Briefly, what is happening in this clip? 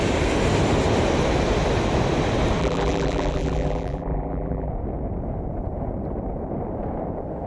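Motorcycle riding on wet asphalt: a steady rush of wind, engine and tyre noise.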